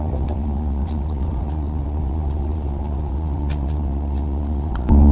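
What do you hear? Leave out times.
Steady low engine drone made of several fixed tones.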